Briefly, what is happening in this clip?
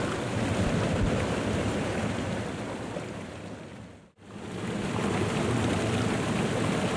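Waterfall: a steady rush of falling water splashing into a pool.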